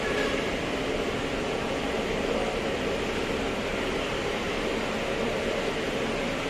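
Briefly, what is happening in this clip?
Steady drone of large buses idling in their bays: an even mechanical hum with a few faint steady tones running through it.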